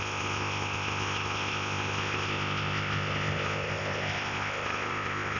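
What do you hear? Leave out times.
Mahindra 415 DI tractor's four-cylinder diesel engine running steadily as it hauls a full water tanker through mud.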